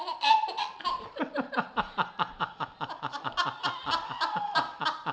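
A woman and a baby laughing together: long, hearty laughter that falls into a quick ha-ha-ha of about five pulses a second from about a second in.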